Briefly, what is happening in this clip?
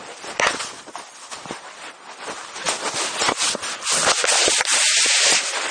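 Rustling and scraping right against the microphone.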